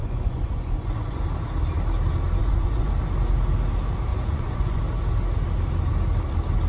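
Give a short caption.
Steady low rumble of a Freightliner Cascadia semi truck's engine and road noise, heard from inside the cab as it rolls slowly in traffic.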